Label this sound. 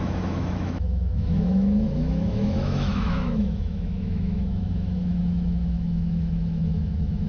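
car engine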